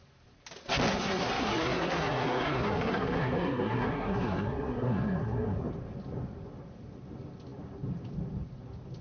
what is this
Sound effects > Natural elements and explosions
Tempesta, Tormenta, Storm
Gravació de tempesta a Coín, Màlaga. Gravación de tormenta en Coín, Málaga. Storm recording on Coín, Malaga.
field-recording, nature, rain, rainstorm, strom, thunder, weather